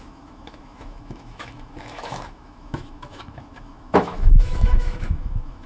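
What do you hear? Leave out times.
Hands opening a cardboard trading-card hobby box: soft rustling, scraping and tearing.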